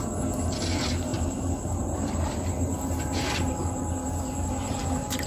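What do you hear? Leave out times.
Steady outdoor background of insects droning on one constant high note over a low hum, with a few brief clicks and rustles.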